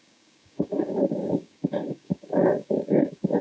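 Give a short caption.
Fine nib of a Montblanc Le Petit Prince fountain pen scratching on notebook paper as it writes Korean characters by hand.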